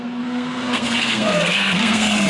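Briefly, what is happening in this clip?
Rally cars at racing speed in several separate passes: engines revving hard, pitch dropping and climbing again through gear changes and braking for corners, with a hiss of tyre and road noise.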